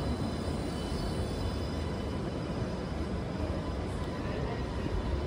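Sydney light rail tram (Alstom Citadis) beside the listener, a steady low hum with faint high whining tones, over the general rumble of a busy city street.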